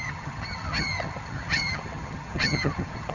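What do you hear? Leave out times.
A flock of gulls calling without a break.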